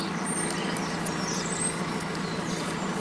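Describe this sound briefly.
A steady low mechanical hum with birds chirping now and then.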